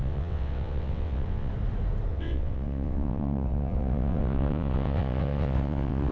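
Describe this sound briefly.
Street traffic with a steady low rumble.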